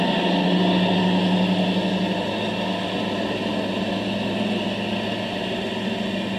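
Steady low hum of a distant boat engine heard underwater, with a faint hiss over it; its low tone shifts partway through.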